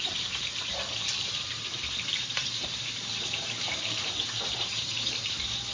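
Oil sizzling steadily in a wok as sliced food deep-fries over a wood fire, with occasional sharp pops and crackles.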